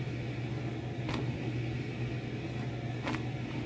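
Steady low hum of a kitchen fan, with two brief clicks, about a second in and about three seconds in.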